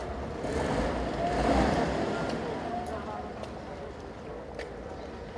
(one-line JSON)
{"title": "budapest, deak ferenc ter m, bus station", "description": "at a city bus station, here fairly quiet with some footsteps and conversation in the background\ninternational city scapes and social ambiences", "latitude": "47.50", "longitude": "19.05", "altitude": "111", "timezone": "Europe/Berlin"}